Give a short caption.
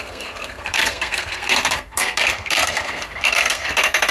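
Balls rolling and clattering down a plastic marble run toy: rattling runs through the tubes, trays and tracks with many sharp clicks, coming in stretches with short pauses between.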